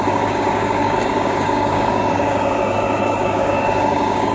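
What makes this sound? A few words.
diesel engine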